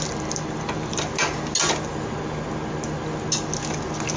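Hand rubbing oil over the skin of raw whole chickens: a few short wet squishes and slaps, two close together about one and a half seconds in and one more about three and a half seconds in.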